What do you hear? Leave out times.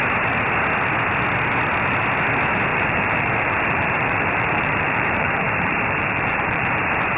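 Steady shortwave static heard through an AM receiver tuned to 15476 kHz, an even hiss with nothing above about 3 kHz; the weak LRA 36 broadcast has faded down into the noise.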